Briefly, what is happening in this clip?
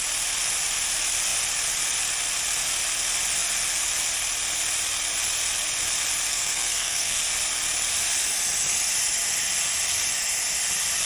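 Power tool grinding the steel blade of tailor's shears, a steady abrasive hiss with no break, as pits and discoloration are taken off the blade surface.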